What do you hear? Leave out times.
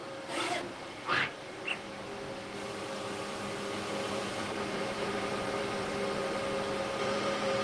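MPM stencil printer running: a steady mechanical hum holding several even tones.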